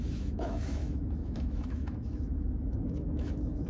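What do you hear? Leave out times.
Crinkling of a clear plastic bag and rustling, sliding and soft taps of a cardboard album and photobook being handled, in short irregular bursts over a steady low background hum.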